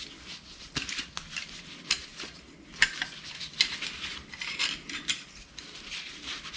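Tongue-and-groove (Channellock) pliers handled and worked open and shut: irregular light metal clicks and clinks from the jaws and slip-joint pivot, several a second, with a rag rubbing over the steel.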